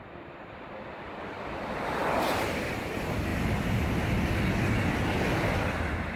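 SRT high-speed train passing through the station at about 280 km/h without stopping. A rush of air and rail noise builds to a loud peak with a sharp hiss about two seconds in, then a heavy low rumble as the cars go by, easing off near the end.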